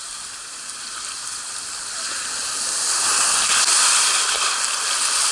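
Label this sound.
water slide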